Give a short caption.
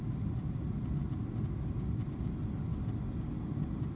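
Steady low rumble of a jet airliner's cabin, heard from a window seat beside the turbofan engine while the plane is on its low approach to land, with a faint steady whine above the rumble.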